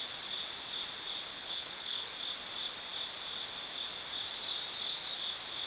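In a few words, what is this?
insects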